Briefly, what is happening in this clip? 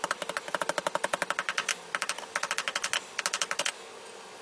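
Hand hammer tapping thin wrought iron bars on a steel anvil in quick runs of light blows with short pauses: the bars are being straightened cold.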